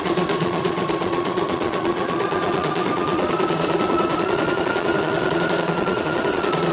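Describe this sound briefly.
CNY E900 computerised embroidery machine stitching a design: a fast, even needle rattle over a motor whine.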